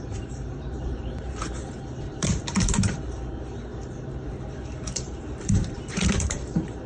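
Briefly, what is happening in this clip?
Live sunfish and crappie flopping in a stainless steel sink: scattered wet slaps and clicks of tails against the steel and against each other.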